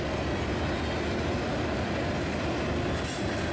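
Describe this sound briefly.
Freight cars of a BNSF mixed freight train rolling past.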